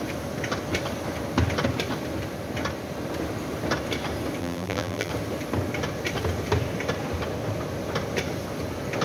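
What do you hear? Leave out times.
PBM Powerful 10 ten-clamp perfect binding machine running: a steady mechanical clatter with frequent sharp clicks and knocks over a steady hum.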